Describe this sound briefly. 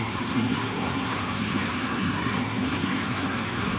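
Electric soybean grinder's motor running steadily, grinding soaked soybeans fed with water into raw soy milk.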